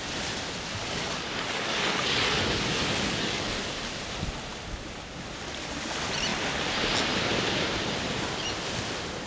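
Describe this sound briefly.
Surf washing on a beach.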